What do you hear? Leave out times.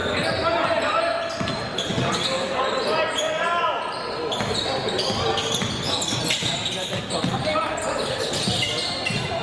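Basketball dribbled on a hardwood gym floor, with players' and spectators' voices echoing around the gym.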